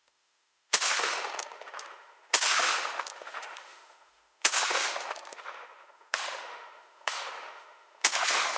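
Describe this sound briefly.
A string of shotgun shots, each sharp report trailing off in an echo.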